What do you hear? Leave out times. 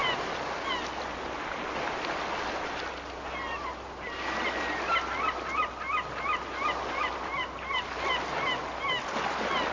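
Seagulls calling in three long runs of quick, repeated short cries over a steady wash of ocean waves.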